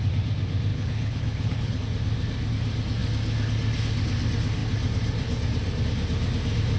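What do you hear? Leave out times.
The GE diesel engines of a CSX AC44CW-led freight train rumble steadily as it approaches.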